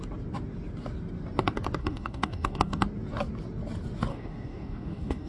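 Cardboard takeaway food box being opened by hand: a quick run of crisp clicks and crackles lasting about a second and a half, then a few single clicks.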